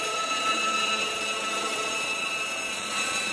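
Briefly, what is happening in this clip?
CNC router spindle running at high speed, its bit milling a wooden panel. A steady whine of several high tones over a hiss of cutting, with a lower tone that swells and fades as the bit moves.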